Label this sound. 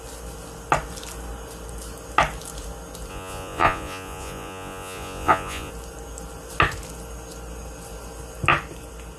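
knife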